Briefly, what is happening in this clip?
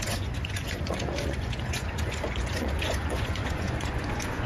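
Blue Dutch Shepherd puppies lapping and slurping milky food from a foil pan: faint, many small wet clicks.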